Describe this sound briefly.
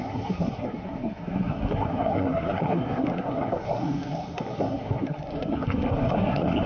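A scuba diver breathing through a regulator underwater. Each inhale is a short hiss, and each exhale is a longer bubbling rumble.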